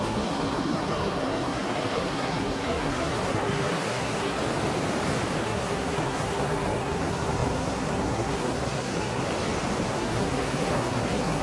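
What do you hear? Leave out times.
Steady rush of ocean surf breaking on the beach, mixed with wind blowing across the microphone.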